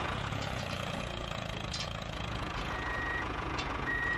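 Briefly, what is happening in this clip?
Tractor engine running steadily.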